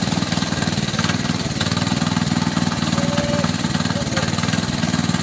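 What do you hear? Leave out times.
Small single-cylinder petrol engine of a walk-behind power tiller running steadily at an even speed, without revving.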